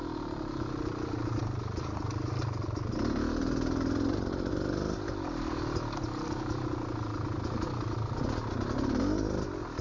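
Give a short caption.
A small vehicle engine running at low speed off-road, its revs rising and falling again and again as it works over rough, rutted ground, with some rattling.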